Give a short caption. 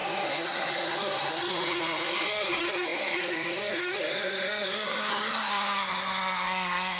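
Pro Stock 4x4 pulling truck's engine running hard at high revs down the track.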